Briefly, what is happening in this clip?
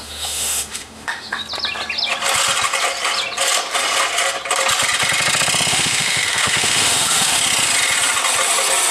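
3 hp Briggs & Stratton single-cylinder mini bike engine running in spells, rapid and uneven.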